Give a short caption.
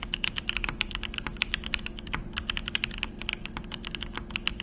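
Fast, continuous typing on a mechanical keyboard: a Geonworks Frog with an aluminum plate and lubed 43 Studio Opblack linear switches under CRP R4 keycaps, giving a dense run of keystroke clicks and clacks.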